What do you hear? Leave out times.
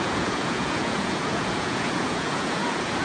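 Ocean surf breaking and washing up the beach: a steady rushing noise.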